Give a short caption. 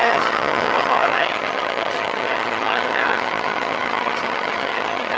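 Single-deck bus heard from inside the passenger saloon while under way: the engine and drivetrain hum steadily over interior rattles.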